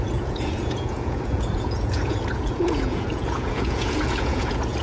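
Swimming-pool water sloshing and trickling as children swim through it, with small splashes.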